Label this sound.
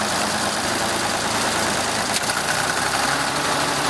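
diesel engine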